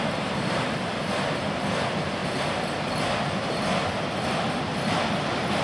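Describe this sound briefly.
Autorack freight cars rolling past: a steady rumble of steel wheels on the rails with repeated clicks as the wheels cross rail joints.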